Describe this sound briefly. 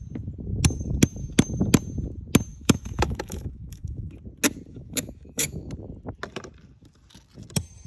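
Hammer striking a steel pry bar driven into plywood roof decking: dozens of sharp metallic blows in quick runs, some ringing high and clear.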